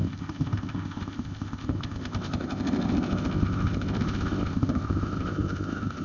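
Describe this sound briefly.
Single-cylinder diesel engine of a Kubota two-wheel walking tractor running steadily under load as it pulls a trailer through deep mud.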